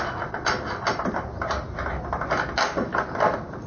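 A Powertec workbench caster being fitted into its metal mounting bracket: a run of light, irregular clicks and knocks of metal parts handled.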